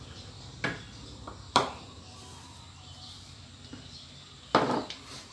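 Three sharp clatters of kitchen dishes or utensils being handled: one about half a second in, one about one and a half seconds in, and a heavier one near the end, each ringing briefly. Between them there is only a faint steady background.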